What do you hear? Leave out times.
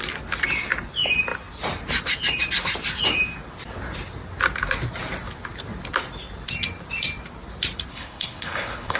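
Keychron Q11 split mechanical keyboard.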